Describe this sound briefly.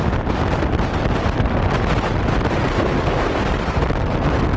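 Steady low wind rumble on the microphone of a motorcycle camera while a Honda CB150F rides along at speed, drowning out any clear engine note.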